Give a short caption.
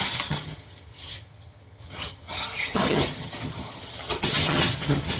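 Large cardboard box being pulled off a packaged LED grow light, with foam packing handled.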